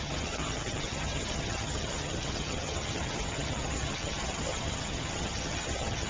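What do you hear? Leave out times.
Steady, loud rush of Snoqualmie Falls, a large waterfall carrying more water than usual from mountain snowmelt.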